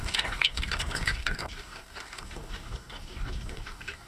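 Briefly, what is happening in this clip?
Cooking oil poured from a large plastic bottle into a steel wok, splashing and trickling.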